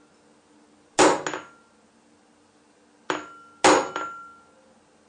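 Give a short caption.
Hand hammer striking a steel punch held on a piece of thin iron sheet resting on a round steel block.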